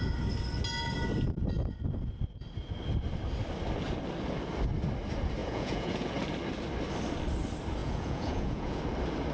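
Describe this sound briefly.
MBTA commuter rail train arriving at a station.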